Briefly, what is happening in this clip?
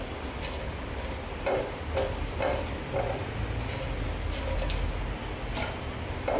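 A silicone spatula stirs dry red chillies as they roast in a nonstick frying pan, scraping and knocking against the pan.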